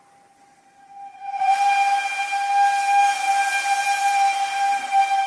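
A loud, steady whistle over a hiss starts about one and a half seconds in, holds one pitch, and cuts off abruptly.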